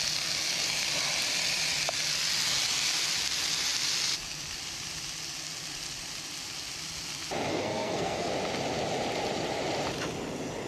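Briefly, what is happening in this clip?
Chicken breast and chanterelle mushrooms frying in a pan on a camping gas stove: a steady sizzle.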